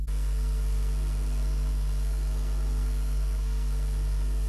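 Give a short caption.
Steady electrical mains hum with a buzzy edge.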